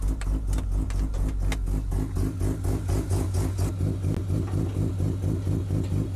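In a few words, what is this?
rotary engine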